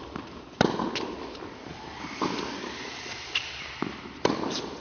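Tennis ball struck back and forth by racquets in a baseline rally, with bounces on the hard court between strikes. The two near strikes, about a second in and near the end, are loudest, and each hit echoes off the walls of the enclosed hall.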